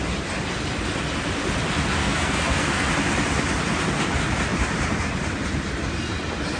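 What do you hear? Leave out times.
Freight cars rolling past close by: a steady rumble and rattle of wheels on rail.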